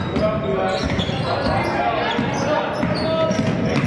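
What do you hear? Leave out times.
A basketball dribbled on a hardwood gym floor, its bounces in quick repeated strikes, over steady background voices in the gym.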